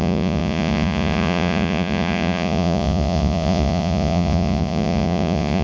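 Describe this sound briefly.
2005 Duramax pickup's 6.6-litre turbo-diesel V8 at full throttle in a drag-strip pass.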